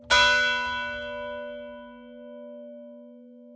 Le Bourg, Longny les Villages, France - Maletable - Église Notre Dame de la Salette
Maletable (Orne)
Église Notre Dame de la Salette
Tintements